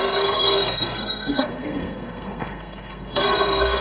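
Push-button desk telephone ringing: one ring of about a second, a pause of about two seconds, then the next ring starting near the end.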